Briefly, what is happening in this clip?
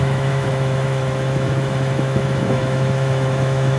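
A 25 horsepower Mercury outboard runs under way, its ignition coil newly replaced.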